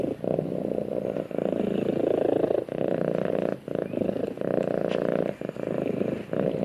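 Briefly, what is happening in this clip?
Orange tabby cat purring steadily and closely while its head is stroked.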